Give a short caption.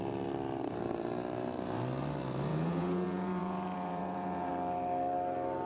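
Engine and propeller of a radio-controlled aerobatic airplane in flight, a steady buzzing drone whose pitch rises and falls as it flies.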